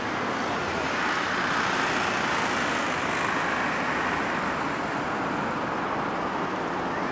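City street traffic: cars and Hiroshima Electric Railway streetcars running along the avenue, a steady hum that swells a little about two seconds in.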